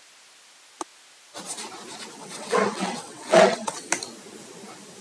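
Stylus scratching on a writing tablet as a few words are handwritten: a single tap about a second in, then a few seconds of short scratchy strokes.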